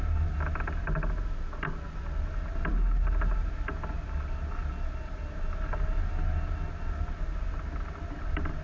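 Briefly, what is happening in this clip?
Airflow rushing and buffeting over a wing-mounted camera on a hang glider in flight, a steady low rumble that swells and eases. Scattered sharp clicks and a faint steady whine ride on top.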